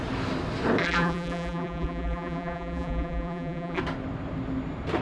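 Food-stall handling noise over a steady hum of shop equipment: a short clatter about half a second in, then a few sharp clicks of utensils and containers being handled.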